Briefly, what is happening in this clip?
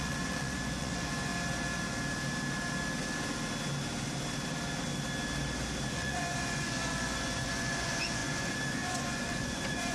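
Tractor engine running steadily under load, driving a front-mounted snowblower as it throws snow, heard from inside the cab. A steady whine sits over the engine's rumble.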